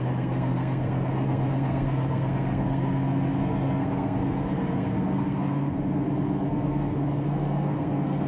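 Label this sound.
boat engine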